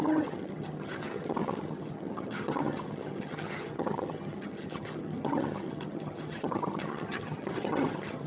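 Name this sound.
tennis rally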